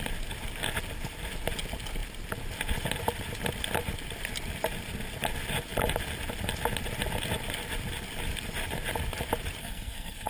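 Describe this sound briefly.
Mountain bike rolling down a leaf-covered dirt trail: a low rustle of tyres on dirt and dry leaves, with sharp knocks and rattles from the bike as it hits bumps.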